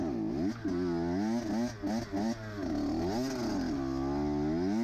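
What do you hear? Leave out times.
Dirt bike engine revving up and down over and over.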